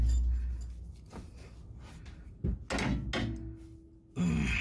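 Hammer knocks against a car's rear coil spring while a rubber spring booster is driven in between the coils: one knock right at the start, then three more about three seconds in, the last leaving a short ring.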